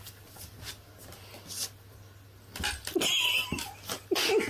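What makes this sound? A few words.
laughter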